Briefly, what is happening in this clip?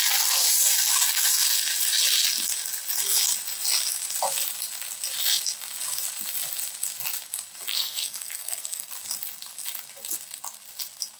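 Folded quesabirria taco frying in a pan.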